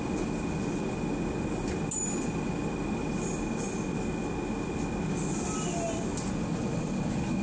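Docklands Light Railway train running on its track, heard from inside the front of the car: a steady rumble with a constant high whine, and one sharp click about one and a half seconds in.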